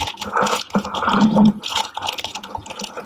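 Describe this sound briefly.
Metallic foil blind-bag wrapper crinkling and crackling as hands tear it open and work the toy out, in quick irregular crackles throughout.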